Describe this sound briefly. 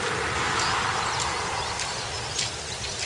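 A car driving past.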